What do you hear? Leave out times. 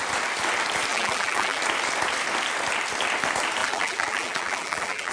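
Studio audience applauding.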